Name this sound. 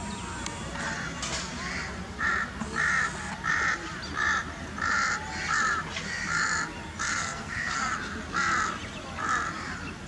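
crow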